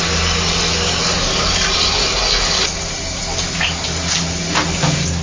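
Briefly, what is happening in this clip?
Water rushing from a shower hose and splashing in a basin.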